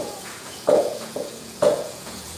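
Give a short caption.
Wooden pestle pounding boiled bananas in a stainless steel pot, mashing them into nilupak.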